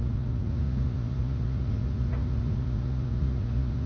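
Steady electrical mains hum with its overtones, and a faint click about two and a half seconds in.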